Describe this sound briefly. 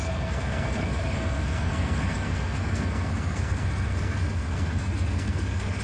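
Diesel-electric freight locomotives passing close by: a loud, steady low engine rumble with rolling wheel-on-rail noise.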